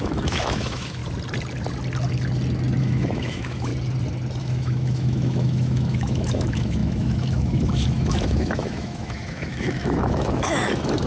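An engine runs with a steady low hum that fades briefly twice, under water sloshing and scattered knocks. About ten and a half seconds in there is a louder splash.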